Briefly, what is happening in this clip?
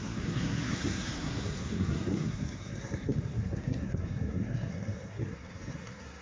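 Wind buffeting the microphone in uneven low rumbling gusts.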